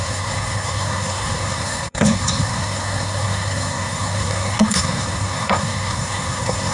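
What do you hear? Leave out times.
Beef, onion, carrots and mushrooms sizzling in a pot while being stirred together with a spatula, over a steady low hum.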